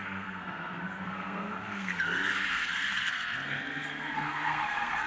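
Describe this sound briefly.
Toyota Chaser JZX100's straight-six engine revving up and down while drifting, with the tyres squealing almost continuously as the car slides around in circles.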